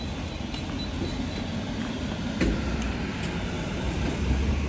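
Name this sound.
traffic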